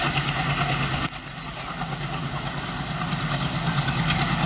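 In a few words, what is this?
diesel locomotive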